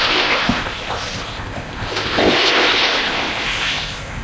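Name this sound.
waves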